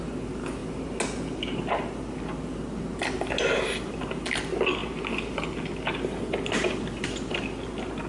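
Close-up eating sounds: a person biting into and chewing thick, chewy noodles and rice cakes in spicy sauce, with many short wet mouth clicks and smacks.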